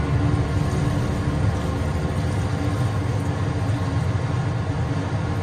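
Liquid poured in a steady stream from a large plastic bottle into a pot of soup: a continuous splashing pour, with a few faint clicks near the end as the bottle is tipped back.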